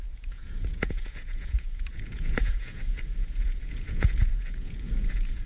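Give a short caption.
Skis running through deep powder snow with a steady low wind rumble on the camera's microphone and a hiss of snow, broken by a few sharp knocks.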